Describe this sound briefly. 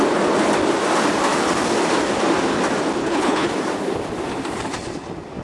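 Passenger train running along the track, heard at an open carriage window, with the clickety-clack of the wheels over the rail joints.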